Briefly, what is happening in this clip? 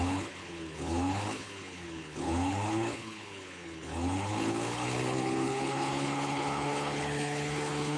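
Maruyama MKF330 brush cutter's 33 cc two-stroke engine (38 mm bore) being revved.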